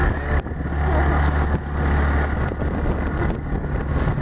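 Outboard motor of a Zodiac inflatable boat running steadily underway, a loud low hum that dips briefly about half a second in.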